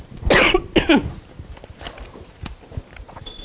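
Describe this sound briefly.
A woman coughing in two bouts.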